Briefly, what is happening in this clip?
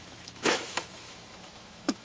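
Handling noise from gear bags being moved about: rustling with a few sharp clicks.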